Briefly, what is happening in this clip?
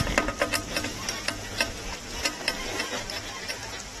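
4x4 crawling over a loose-rock trail: many irregular clicks and crunches of stones under the tyres over a low, steady engine rumble.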